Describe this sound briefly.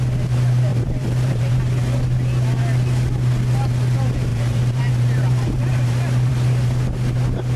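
A pontoon boat's motor running steadily at cruising speed, a constant low drone under wind buffeting the microphone and water rushing past the hull.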